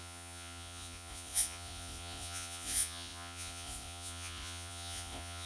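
Cat licking a treat off a plastic spoon: faint, irregular little clicks and smacks of the tongue, over a low steady hum.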